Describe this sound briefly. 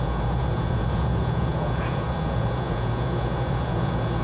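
A steady low hum, with a faint high-pitched tone held above it.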